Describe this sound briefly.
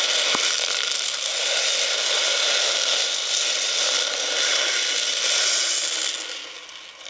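Many small beads rolling and rattling around a plastic bowl as it is swirled.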